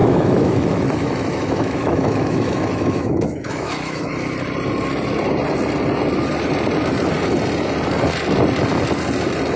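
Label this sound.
motorbike engine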